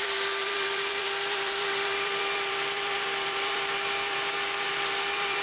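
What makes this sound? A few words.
flow bench motor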